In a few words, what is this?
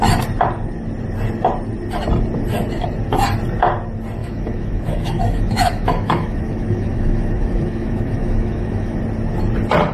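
knife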